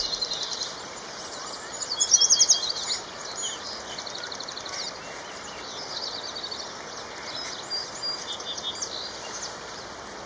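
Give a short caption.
Songbirds singing on and off: short chirps and trills over a steady outdoor hiss.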